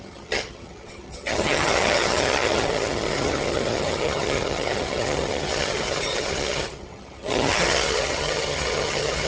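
Electric blender running in runs of several seconds, stopping briefly about six and a half seconds in and again near the end before starting up again.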